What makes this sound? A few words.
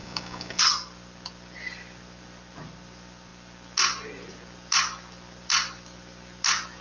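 clicks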